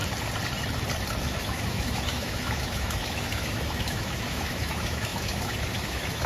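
Water trickling steadily down a wet rock face, a soft even hiss that cuts off shortly before the end.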